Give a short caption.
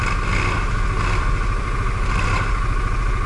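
CFMoto X5 ATV engine running steadily at low speed.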